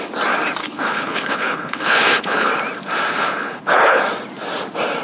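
A mountain-bike rider breathing hard in repeated short puffs, with a louder breath a little past three and a half seconds in. A single sharp click sounds about one and a half seconds in.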